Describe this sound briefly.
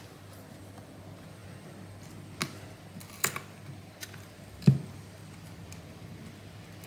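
Metal tweezers and a pry pick clicking and scraping on a phone's cracked glass back while picking at the broken glass around the rear camera: scattered light ticks.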